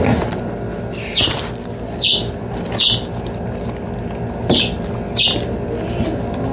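Close-up eating sounds from a burrito: chewing and lip smacking, heard as a series of short wet smacks and clicks.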